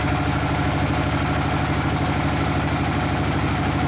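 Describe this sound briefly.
Sawmill band saw running as its blade rips lengthwise through a large hardwood log: a loud, steady machine sound that does not change in level.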